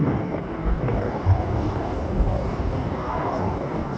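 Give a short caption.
Fighter jet's engines during an air display.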